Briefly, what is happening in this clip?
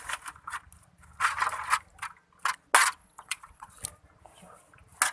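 Metal spoon stirring and pressing wet sliced raw beef in an aluminium colander: irregular scraping, with a few sharp clinks of spoon on metal.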